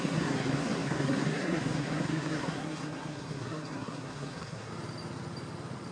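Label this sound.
traffic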